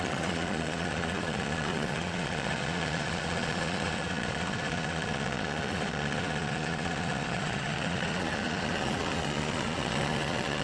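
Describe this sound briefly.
A John Deere 4410 compact tractor's 34.6 hp Yanmar diesel engine running steadily.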